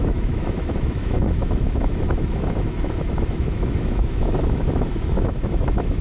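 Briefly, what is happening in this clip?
Wind buffeting the microphone of a camera on a moving vehicle, a heavy, gusting low rumble mixed with road noise.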